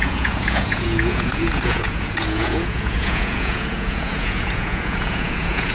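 Steady chorus of crickets chirping, with a few sharp clicks around one and a half to two and a half seconds in.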